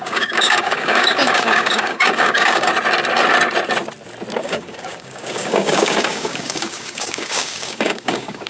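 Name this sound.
toy truck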